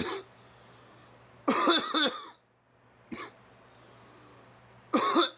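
A person coughing in four bouts, the second the longest and the third a single short cough; the cough brings nothing up, and the cougher puts it down to a sinus infection.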